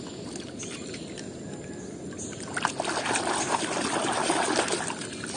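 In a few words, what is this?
water splashing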